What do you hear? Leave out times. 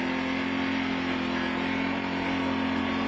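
KTM RC sport bike's single-cylinder engine held at high, fairly steady revs, with slight wavering, while its rear tyre spins against the tarmac in a circling burnout.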